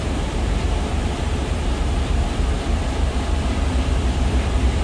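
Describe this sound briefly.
Dongfeng 11G (DF11G) diesel locomotive's engine running with a heavy, steady low rumble as it draws slowly up to the train for coupling.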